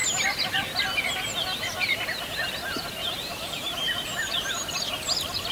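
A dense chorus of many birds chirping at once: short, high, overlapping notes and quick sweeps, steady throughout, with a lower repeated twittering beneath.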